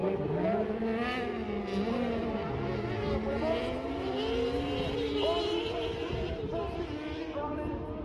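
Several kart cross racing engines running at once, each revving up and down on its own as the karts race on the dirt track.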